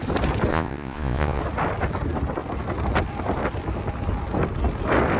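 Rain falling with wind buffeting the microphone: a steady low rumble with scattered pattering over it.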